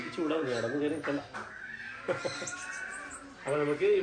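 A man's voice talking in a wavering tone, and a red-handed tamarin giving a few short, thin, high-pitched chirps, one about a second in and a quick cluster of three about two and a half seconds in.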